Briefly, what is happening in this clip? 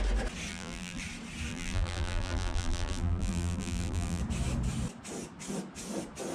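Rapid rubbing strokes on a steel car fender.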